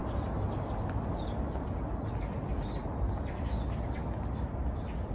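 Outdoor ambience: a steady low rumble with short, high chirps of small birds scattered through it.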